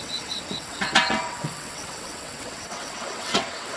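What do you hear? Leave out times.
Forest insects: a rapid, pulsing high-pitched chirping that starts and stops several times.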